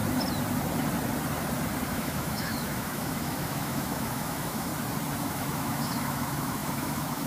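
Steady low hum of distant road traffic, with three faint short bird chirps.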